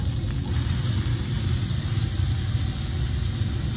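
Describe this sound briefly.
Food sizzling and frying in a steel pan, with utensils clicking and scraping against the pan, over a steady low rumble.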